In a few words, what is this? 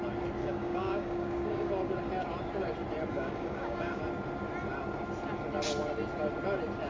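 diesel locomotive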